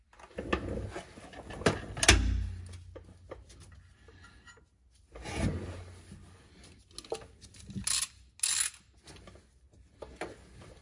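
Irregular knocks, clicks and scrapes of a wrench and gloved hand working an engine oil drain plug loose on the underside of a car's oil pan, with the loudest knock about two seconds in.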